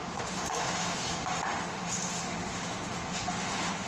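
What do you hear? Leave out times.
Paintbrush scrubbing inside a differential housing wet with oily liquid, a steady wet swishing and sloshing, with several sharp clicks and knocks of the brush and metal against the housing.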